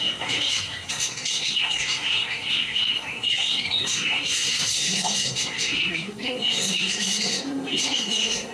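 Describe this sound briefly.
Parrots screeching and squawking on and off, played back through a computer's speakers.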